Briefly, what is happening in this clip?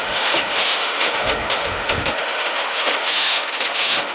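A chimney brush scraped back and forth inside a section of metal stovepipe, sweeping out ash that an earlier burn has loosened.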